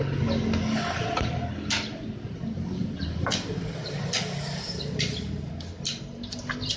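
Scattered light taps, knocks and scrapes, irregularly spaced, as paintbrushes dab and drag across rough wooden planks, over a low steady background hum.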